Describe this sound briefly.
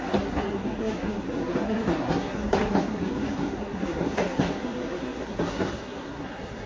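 New York City subway N train running on the rails.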